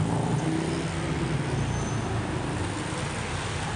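Road traffic noise: a steady low rumble of motor vehicles, with an engine hum that fades about a second in.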